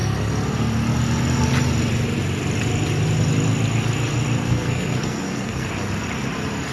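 Street traffic at night: motorcycle and other vehicle engines running past on the road, loudest at the start and easing off slightly, over a steady background of traffic noise.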